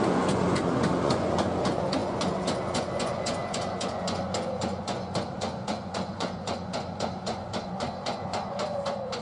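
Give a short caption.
Tractor towing a forage loader wagon along a farm lane, the wagon bouncing and rattling.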